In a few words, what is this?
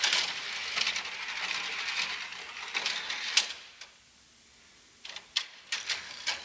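toy car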